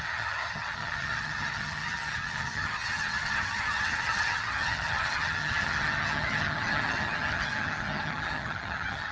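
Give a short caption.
A huge flock of snow geese calling all at once: a dense, unbroken din of many overlapping honks.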